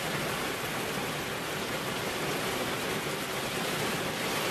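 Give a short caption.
Rain falling steadily as an even hiss.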